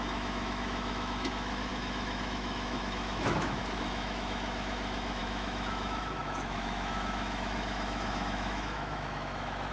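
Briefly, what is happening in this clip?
Caterpillar D8T bulldozer's C15 diesel engine running steadily at low revs.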